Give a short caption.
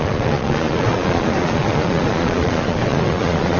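Steady rushing of a fast-flowing stream, an even, unbroken wash of noise with no let-up.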